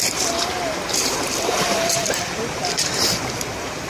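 Small waves washing onto a pebble shore, with irregular soft splashes over a steady hiss of sea.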